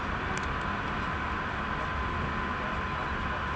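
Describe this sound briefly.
Cabin noise of an Airbus A380 rolling out on the runway after touchdown: a loud rushing roar that slowly dies down as the jet decelerates.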